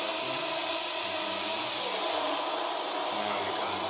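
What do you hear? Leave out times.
Brushless outrunner motors of a quadcopter, 1000 Kv and without propellers, spinning at low throttle after arming: a steady whir with a faint high whine.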